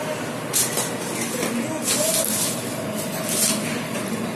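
A metal spatula scraping and stirring potatoes frying in an iron kadhai: three short scrapes over a low steady background.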